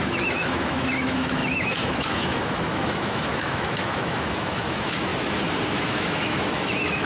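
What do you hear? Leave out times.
Recoil starter pulley of a Powermore lawnmower engine turned by hand to wind up its spring.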